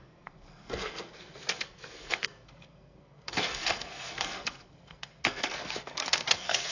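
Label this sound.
plastic bag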